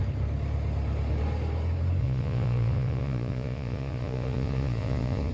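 A vehicle engine picks up speed just after the start, runs steadily, and slows near the end.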